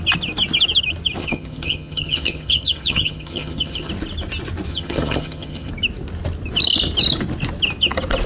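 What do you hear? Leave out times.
A brood of Wyandotte chicks peeping continuously in quick, high chirps, with many small clicks and rustles among them.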